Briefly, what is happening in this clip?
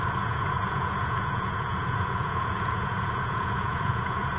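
Steady drone of a Cessna light aircraft's piston engine and propeller, with airflow noise, heard inside the cockpit in flight.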